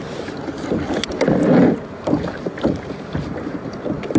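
Scattered light knocks and rustles of gear and the caught fish being handled against a plastic kayak, with wind on the microphone. A louder patch of handling comes about one and a half seconds in.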